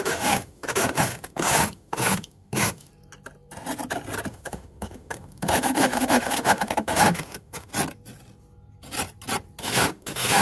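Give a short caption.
A metal spoon scraping thick frost inside a freezer: many short scraping strokes in quick, irregular succession.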